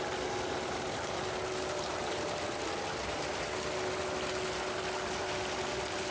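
Tube well outlet pipe gushing a heavy jet of water into a concrete tank: a steady, unbroken rush of churning water with a steady hum underneath.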